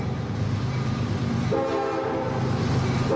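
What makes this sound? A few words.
train horn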